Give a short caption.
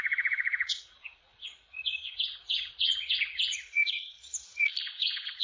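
Nightingale singing close by.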